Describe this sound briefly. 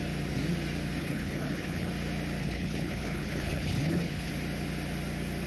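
Wood-Mizer LT15 GO portable band sawmill running steadily, its gas engine driving the band blade through a log as the sawhead is pushed along.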